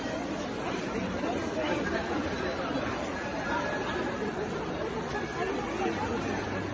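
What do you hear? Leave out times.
Crowd chatter: many people talking at once, a steady babble of shoppers with no single voice standing out.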